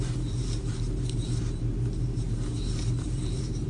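Soft, irregular rustling and light scraping of acrylic yarn drawn through loops on a 6 mm wooden crochet hook as chain stitches are worked, over a steady low hum.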